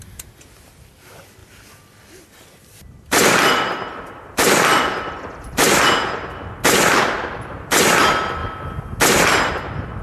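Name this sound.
rifle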